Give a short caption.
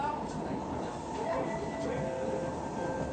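Inside a Kawasaki C151B metro train car under way: a steady rumble of wheels and running gear on the track.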